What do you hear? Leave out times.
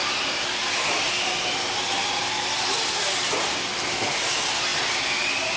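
Radio-controlled racing cars running on a dirt track: a steady rushing noise with high-pitched motor whines that rise and fall as the cars speed up and slow down.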